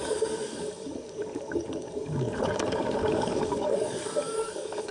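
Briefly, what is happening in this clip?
Scuba divers breathing through their regulators, heard underwater.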